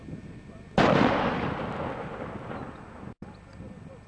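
A single loud explosive bang about a second in, its echo rolling off across the open valley and dying away over about two seconds.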